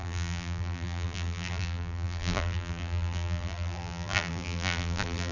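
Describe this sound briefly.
Paperboard box being folded by hand: scattered taps, creaks and rustles as flaps are creased and tabs tucked in.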